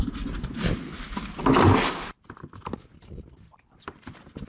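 Hand-tool clicks and knocks on plastic trim clips at the radiator support, with one louder clatter about one and a half seconds in. After that only faint scattered ticks.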